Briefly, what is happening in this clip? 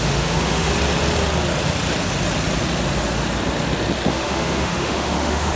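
Motor scooter engine idling while stopped in city traffic.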